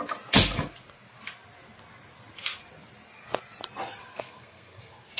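Gas stove burner being lit: one loud, short puff with a low rumble about half a second in, then a scattering of faint light clicks.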